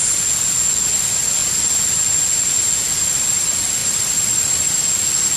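Steady background hiss with a constant thin, high-pitched whine and a low rumble underneath; no calls or distinct events.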